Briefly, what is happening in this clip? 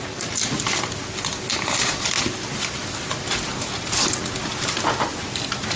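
Folded paper pyramids rustling and crinkling as they are handled and pressed together into a cube, with scattered short, sharp ticks of paper against paper.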